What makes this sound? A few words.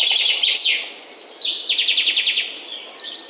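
aluminium foil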